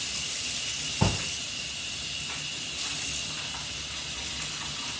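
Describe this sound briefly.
Kitchen tap running into the sink while dishes are washed by hand, a steady hiss of water.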